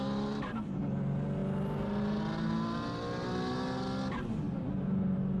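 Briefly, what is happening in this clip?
Mitsubishi 3000GT VR-4's turbocharged V6, heard inside the cabin, revs hard through a gear with a high turbo whistle.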